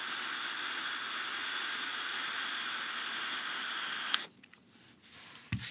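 Dotmod dotAIO Lite pod vape being drawn on slowly: a steady hissing rush of air through the atomizer that stops abruptly about four and a half seconds in. Even on a gentle draw the airflow stays noisy, which the reviewer puts down to the tank.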